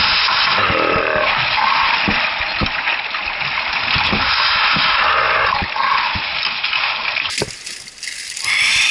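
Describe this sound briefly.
Water splashing and churning against the side of a canoe, with sharp knocks on the hull.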